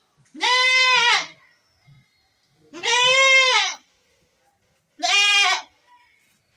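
A young goat bleating three times, each call rising and then falling in pitch, the third one shorter.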